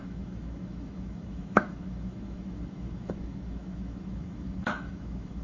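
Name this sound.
play dough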